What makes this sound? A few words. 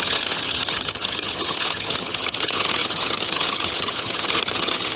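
static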